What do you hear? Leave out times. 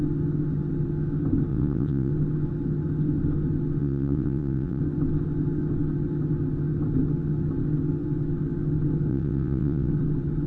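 Steady low rumble with a constant hum inside the cabin of an Airbus A320 airliner.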